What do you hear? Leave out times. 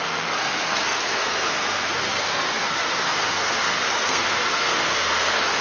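Heavy rain pouring down, a dense, even hiss that grows gradually louder.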